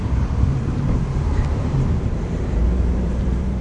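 Low, steady rumble of street traffic, with a faint engine hum that comes and goes.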